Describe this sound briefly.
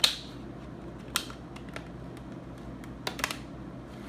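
Plastic display bezel of an HP 15 laptop being pressed back onto the screen lid, its clips snapping into place in irregular sharp clicks and crackles, like Rice Krispies.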